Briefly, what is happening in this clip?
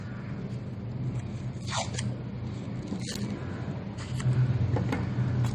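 Micropore paper tape being pulled off its roll and wrapped around a finger: about four short, faint rips and rustles over a low steady hum.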